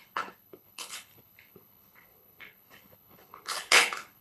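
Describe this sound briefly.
Hands opening a small plastic toy capsule and handling the wrapping inside: short, scattered crinkles and rustles of plastic and paper.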